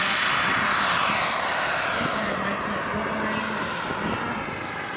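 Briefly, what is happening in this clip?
Radio-controlled model jet taking off and climbing away.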